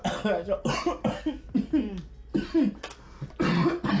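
A person coughing repeatedly in short fits, about eight or nine coughs, choking after spicy ramen broth went down the wrong way.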